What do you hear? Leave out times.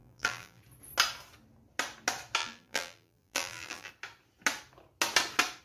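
Chopped onions being tipped and scraped off a plastic tray into a plastic mixing bowl: a run of irregular short knocks and scrapes.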